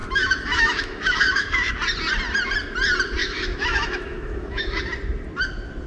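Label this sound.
goose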